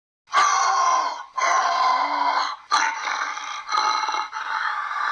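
Imitation dinosaur growls made by a person's voice through an empty cardboard paper towel tube, unedited. After a short silence, about five growls follow one another with hardly a break; the first is the loudest.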